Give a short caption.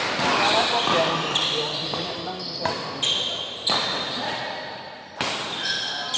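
Doubles badminton rally in an echoing indoor hall.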